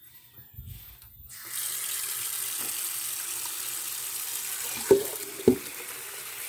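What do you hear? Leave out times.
Tap water running into a stainless steel pot of rice being rinsed at a sink.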